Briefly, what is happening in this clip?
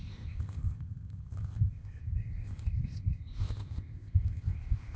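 Wind rumbling on the microphone, with rustling and crackling of wild leek leaves and dry leaf litter as a hand handles the plants.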